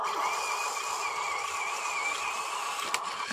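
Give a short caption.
Small electric motors and gearboxes of radio-controlled Huina construction models whining steadily.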